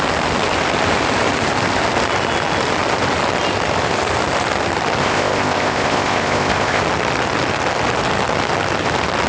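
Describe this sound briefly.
Heavy rain pouring steadily onto a paved road, with vehicles driving past through the water on it.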